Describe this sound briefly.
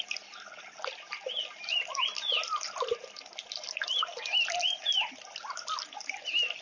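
Water trickling and dripping from a clay-pot outlet into a small garden pond, faint, with many short high chirps running through it.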